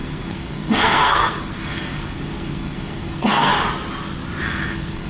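A man breathing hard through a plank-rotation exercise with a dumbbell: two short, forceful breaths, about half a second in and again two and a half seconds later.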